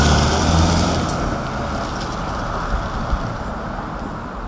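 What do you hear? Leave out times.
Cars of a motorcade, among them a black limousine, driving past on a street: engines running and tyre noise.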